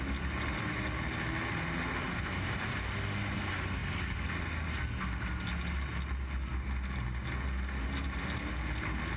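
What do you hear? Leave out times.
Street stock race car's engine running hard at racing speed, heard from a camera mounted on the car.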